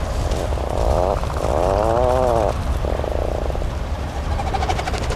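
Atlantic puffins calling: a string of low, drawn-out calls, about four in all, the loudest starting about one and a half seconds in and lasting about a second, its pitch rising and then falling.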